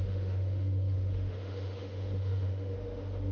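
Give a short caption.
A motorboat's engine running at a steady speed, a constant low drone, with water rushing and splashing against the hull.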